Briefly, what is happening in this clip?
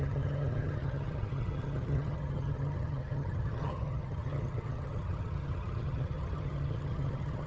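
Semi truck's diesel engine running steadily at low revs, with three short clicks over it.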